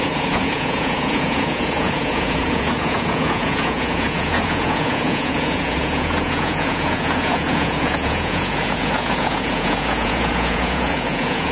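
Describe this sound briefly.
Wheel loader's diesel engine running loud and steady while it scoops and carries crushed stone, its low note rising and falling several times as it works.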